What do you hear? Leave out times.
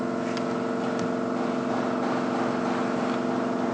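A machine running steadily with an even hum of several fixed tones.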